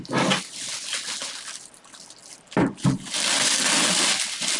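Clear plastic wrap crinkling and rustling as it is peeled and pulled off a resin-printer cover, with one sharp, loud thump just before three seconds in, followed by steadier crinkling.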